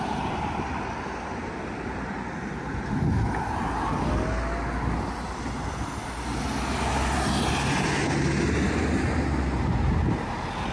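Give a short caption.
Road traffic.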